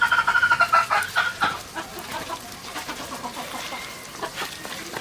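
A hen clucking in a quick run of short calls, which fades out about two seconds in. Only faint small clicks follow.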